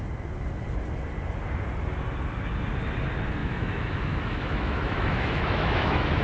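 Antonov An-225 Mriya's six turbofan engines on landing approach: a steady jet rumble with a faint high whine, growing gradually louder as the aircraft comes closer.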